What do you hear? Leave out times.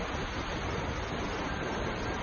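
Large waterfall's rushing water.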